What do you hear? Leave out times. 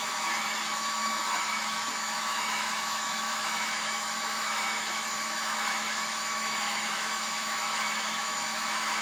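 Vertical slow juicer's motor running steadily while it presses pineapple: a continuous hum with several steady whining tones.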